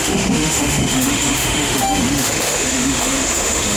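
Low, indistinct talk from a small group of people standing together, over a steady background rumble.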